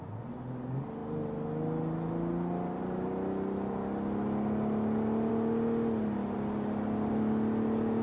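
Ford Raptor's 3.5-litre twin-turbo EcoBoost V6 under hard acceleration in Baja exhaust mode, heard from inside the cab. The pitch climbs as the truck pulls, drops once about six seconds in at an upshift, climbs again and falls away near the end as the throttle eases.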